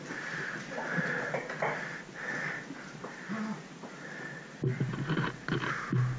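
A person breathing hard in short, rasping breaths, then a few sharp knocks about four and a half seconds in and again a second or so later.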